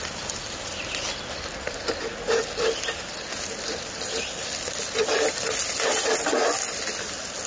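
Whole trout grilling over hot charcoal, crackling in scattered small pops as juices drip onto the coals. In the second half a few louder clicks and scrapes come from metal spatulas being worked under the fish against the grate.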